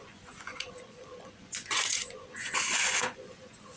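Butter paper lining a steel plate crinkling faintly as dough balls are set down on it, in two short rustles about two and three seconds in, with a light tap near the second one.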